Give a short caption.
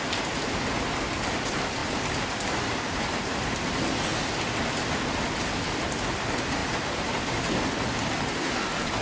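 Steady rain falling on a dense tree canopy, an even hiss with a few sharp drop ticks close by.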